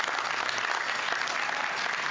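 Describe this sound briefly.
Audience of children applauding, a steady patter of many hands clapping.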